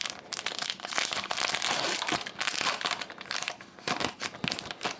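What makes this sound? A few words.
card pack wrapper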